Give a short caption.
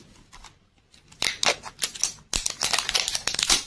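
Plastic shrink-wrap being peeled and torn off a plastic toy egg: long stretches of crackling and tearing, with scattered sharp clicks of plastic in a quieter middle part.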